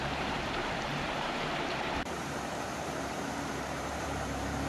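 Stream water rushing steadily, an even hiss of flowing water; the rush changes abruptly about halfway through.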